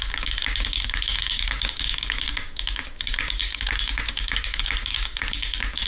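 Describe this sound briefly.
Fast, continuous typing on a Dalco 959 Mini custom mechanical keyboard with lubed and filmed Gateron Minks switches, GMK keycaps and an o-ring-mounted aluminium plate with no foam. The keystrokes run together in a dense stream of clacks with only a few short pauses.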